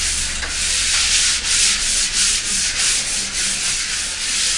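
Hand sanding a bare plaster wall with a sanding block: quick back-and-forth strokes, each a scratchy hiss, about three a second, as the wall is prepared for painting.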